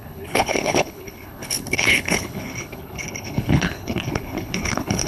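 Hard plastic Bluetooth speaker being handled close to the microphone: fingers rubbing, scraping and tapping on its casing and side panel in an irregular run of scrapes and clicks, starting about half a second in.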